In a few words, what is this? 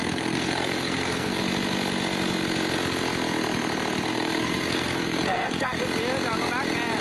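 chainsaw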